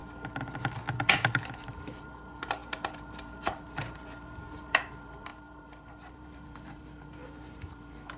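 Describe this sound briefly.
Hard plastic toy parts clicking and tapping as they are handled and snapped together: grey Micro Machines playset track pieces and connectors being fitted to each other.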